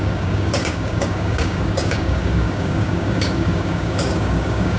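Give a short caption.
Kerupuk crackers sizzling in hot oil in a stainless steel pot.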